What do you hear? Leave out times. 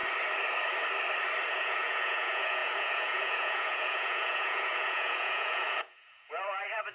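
Steady, loud FM radio hiss from a Yupiteru multi-band receiver on the ISS downlink frequency, 145.800 MHz. The hiss is an open squelch with no signal, while the space station is not transmitting between the astronaut's answers.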